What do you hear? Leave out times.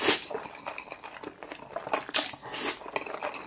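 Wet slurping of saucy black-bean noodles (jjajangmyeon) being sucked into the mouth, with smacking, squelching chewing in between. Half a dozen big slurps stand out.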